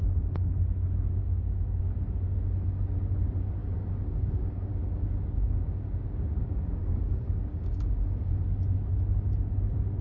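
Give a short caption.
Steady road and engine noise inside a car cabin at freeway speed: a low, even rumble.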